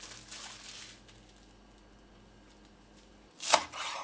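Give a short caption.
A santoku knife chopping vegetables on a cutting board: a run of single strokes.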